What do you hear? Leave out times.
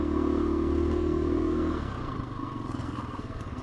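KTM enduro dirt bike engine running under load on a rough trail, its pitch rising and falling as the throttle is opened and eased off, with a few brief knocks from the bike over the ground.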